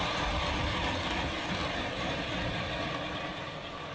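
Power ice auger running steadily as it drills a hole through the ice.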